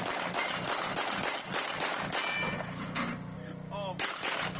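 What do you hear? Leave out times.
Rapid gunfire on AR500 steel pop-up targets.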